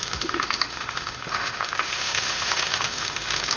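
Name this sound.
frying food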